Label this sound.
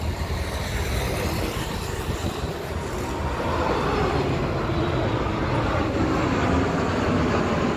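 airliner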